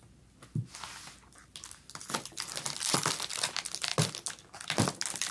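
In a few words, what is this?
plastic packaging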